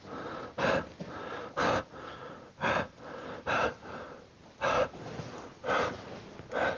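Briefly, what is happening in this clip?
A man breathing hard and fast.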